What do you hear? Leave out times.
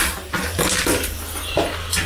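Soaked wheat grains poured and scraped from a plastic bowl into a plastic colander, a run of irregular rattles and clicks.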